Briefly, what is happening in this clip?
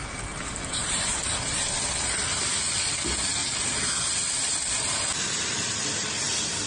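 Onions and blended tomato sizzling in an aluminium pot while being stirred with a wooden spatula.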